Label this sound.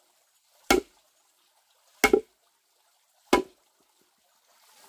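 wood knocking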